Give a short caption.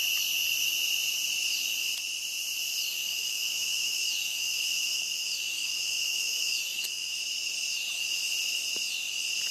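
A steady chorus of crickets and other insects, several trilling at once at different high pitches.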